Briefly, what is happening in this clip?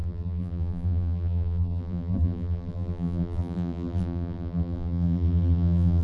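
Car cabin noise.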